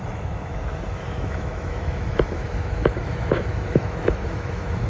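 Footsteps on asphalt, about two a second from roughly two seconds in, over a steady low rumble.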